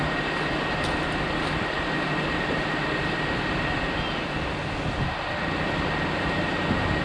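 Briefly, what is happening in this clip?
Dump truck engine idling steadily with a low hum, along with a faint steady high whine.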